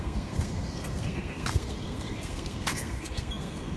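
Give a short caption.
Outdoor ambience: birds chirping over a steady low rumble.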